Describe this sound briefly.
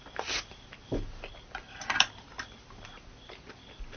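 Eating sounds: chewing fried chicken.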